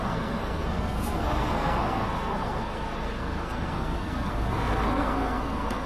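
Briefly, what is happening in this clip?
Outdoor traffic ambience: a steady low rumble.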